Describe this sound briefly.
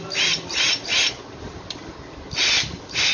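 Bare motor of a Makita HP457D cordless drill, wired to its trigger switch and battery, spinning up in many short bursts with a high whine as it is run on the bench out of its housing.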